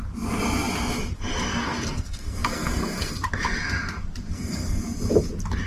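A person's rhythmic breathing, a hissing in and out about once a second.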